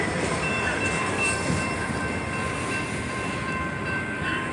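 Union Pacific freight train's last tank cars rolling away along the rails, a steady rumble of wheels on track. Thin steady high tones come in about half a second in.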